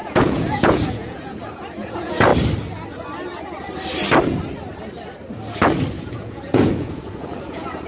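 Aerial fireworks going off overhead: six sharp bangs at uneven intervals, some half a second apart and some nearly two seconds apart, each followed by a short ringing tail.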